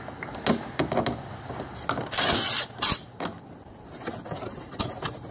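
Plastic intake silencer duct being worked loose by hand: scattered light clicks and knocks, with a short scraping rustle about two and a half seconds in.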